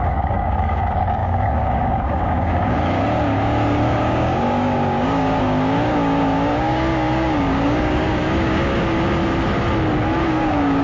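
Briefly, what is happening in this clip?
A 410 sprint car's V8 running low and steady as the car rolls out.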